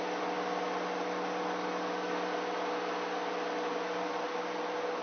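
A 2002 Custom Weld Viper 2 jet boat's 4.3-litre Vortec V6 running at a steady speed, a steady hum under an even rushing hiss.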